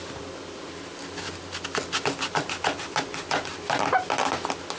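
Eggplants handled and set down on a wooden cutting board: a run of light knocks and taps starting about two seconds in and busiest near the end, over a low steady hum.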